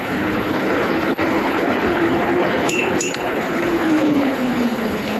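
Rush of wind and road noise from an electric bike accelerating through city traffic, with a faint hum that drops in pitch near the end. About two and a half seconds in come two sharp metallic clinks, close together.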